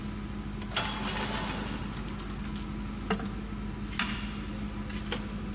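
Sharp metal clicks and clunks from a centre lathe's hand controls being worked: four in all, the loudest a little past four seconds as a headstock lever is moved, the first followed by a brief hiss. A steady low hum runs underneath.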